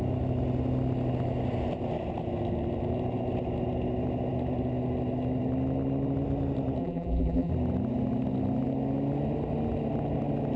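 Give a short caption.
Snowmobile engine running under way.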